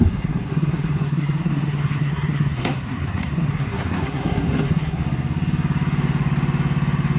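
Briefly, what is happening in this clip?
Small engine of a Chinese mini excavator running steadily while the machine breaks up a concrete pool deck about 4 inches thick, with occasional sharp knocks and cracks as the bucket strikes and breaks the slabs.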